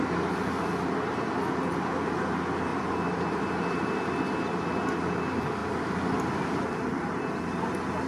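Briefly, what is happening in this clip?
Steady din of fire engines running at a fire scene, with indistinct voices in the background.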